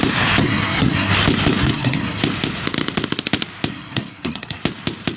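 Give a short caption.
Rifles firing blanks in an irregular firefight.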